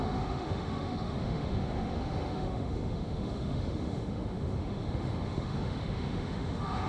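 Steam locomotive hauling a train of coaches slowly through the station, its running and the rolling stock making a steady rumble and hiss. A steady high tone sounds for the first few seconds and again briefly near the end.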